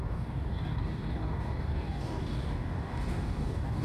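WDM-3A diesel locomotive approaching, its engine giving a steady low rumble.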